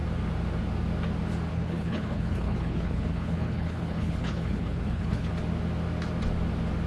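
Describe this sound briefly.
A steady machine hum holding several fixed low tones, with a few faint, short clicks from small metal parts being handled inside a truck door.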